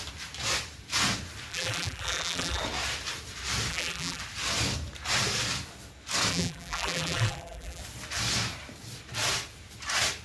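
Hands rubbing and turning paddy rice seed on a sack, a repeated rustling swish about once or twice a second, as the grain is mixed with a liquid bio-fertilizer for seed treatment.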